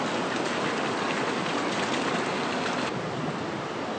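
Steady rushing outdoor noise, like running water or wind. About three seconds in the tone changes suddenly as the high end drops away.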